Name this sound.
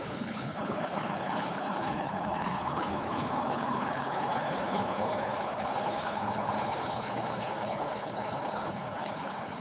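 truck engine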